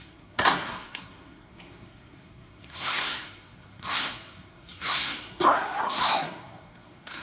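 Large sheet of white cotton shroud cloth rustling and swishing as it is handled, lifted and shaken out by hand. It comes in about six bursts, the first and sharpest about half a second in.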